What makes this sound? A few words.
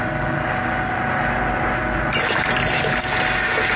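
molten metal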